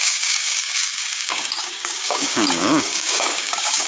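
Chilies and garlic sizzling in hot oil in a wok over high flame, with the spatula clicking and scraping against the pan as it is stirred.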